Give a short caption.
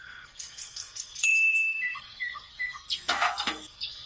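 Several small birds chirping and trilling in quick, repeated calls.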